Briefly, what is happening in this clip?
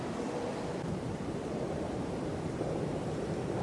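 Steady, even rushing noise of room ambience, with no distinct events.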